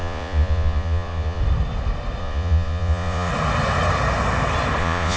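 City street traffic with a bus passing close: a steady low engine rumble, joined by a brighter rushing noise from about halfway through.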